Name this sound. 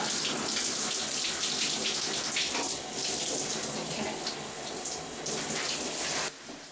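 shower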